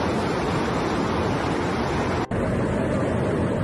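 Floodwater rushing through a street, a steady loud rush of water noise. About two and a half seconds in there is a brief dropout, and after it the rush sounds duller.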